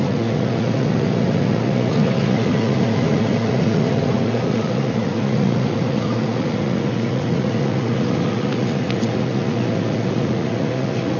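Reef aquarium pumps running: a steady low electrical hum with a few fixed higher tones over an even hiss, unchanging throughout.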